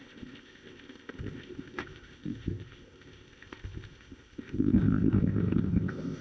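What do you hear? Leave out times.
A scuba diver breathing through a regulator, heard underwater.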